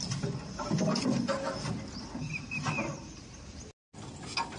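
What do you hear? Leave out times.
Concrete mixer's loading skip coming down on its winch cable: metal squeaks and clanks over a low rumble from the machine.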